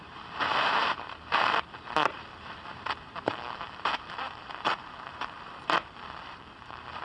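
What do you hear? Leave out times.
General Electric World Monitor multiband transistor radio tuned on the 20-meter shortwave band.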